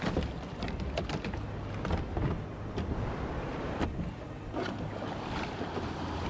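Whitewater from breaking surf rushing and washing around a plastic kayak hull, with wind buffeting the microphone. Several sharp knocks and splashes cut through it, a cluster about a second in and single ones about four and five seconds in.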